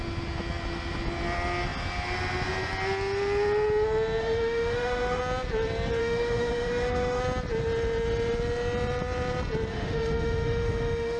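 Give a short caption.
Yamaha R6's inline-four engine revving hard, heard from an onboard camera over wind rush.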